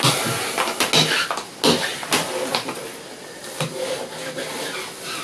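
A small paint roller is worked back and forth over a glued paper backscene print on a board: a faint rolling and rustling, with several sharp clicks and taps in the first half and weaker ones later.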